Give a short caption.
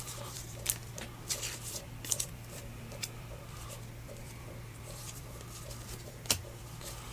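Panini Legacy football trading cards being handled and flipped through by hand: soft scattered card flicks and rustles.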